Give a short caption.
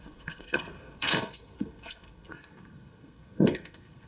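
Scattered clicks and knocks of hands working on a bicycle's rear derailleur and drivetrain in a repair stand.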